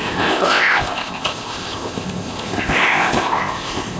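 A man breathing out hard twice, about two and a half seconds apart, with the effort of reps on a back-exercise machine. Low gym room noise in between.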